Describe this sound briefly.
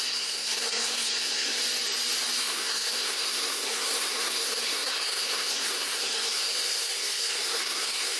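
Electric countertop blender switched on and running steadily, its motor puréeing chopped scallion, onion, garlic and thyme with a little water into a seasoning paste.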